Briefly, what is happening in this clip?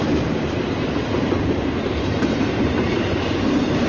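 Double-stack container well cars of a freight train rolling steadily past, a loud continuous rumble of steel wheels on rail.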